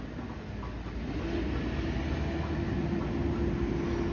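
Steady motor hum over a low rumble. It rises slightly in pitch and gets louder about one and a half seconds in.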